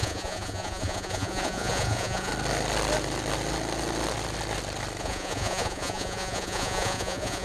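X8 mini bike's small engine running steadily as the bike is ridden.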